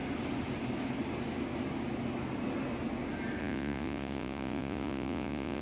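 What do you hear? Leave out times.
Steady low rumble and hiss of a train.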